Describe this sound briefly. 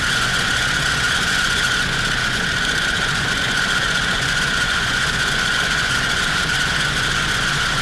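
Indian 101 Scout's V-twin engine running steadily while the motorcycle is ridden along, with wind rush on the microphone.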